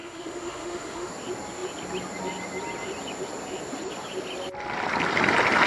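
Forest ambience of insects with two steady high-pitched drones, a low call repeating about four times a second and scattered short chirps. Just after two-thirds of the way through it cuts abruptly to a louder, steady rushing noise.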